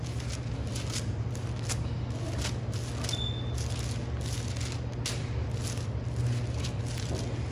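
Bible pages being leafed through: a string of quick paper rustles and flicks, irregular, over a steady low hum.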